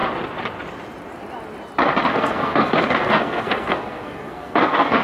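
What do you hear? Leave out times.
Fireworks going off in volleys.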